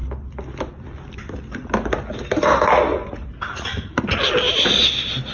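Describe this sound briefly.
A baby squealing and fussing.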